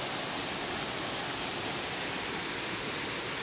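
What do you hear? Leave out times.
Muddy storm runoff from heavy rain pouring over the eroded edge of an excavated street trench and splashing down into it: a steady rushing of water.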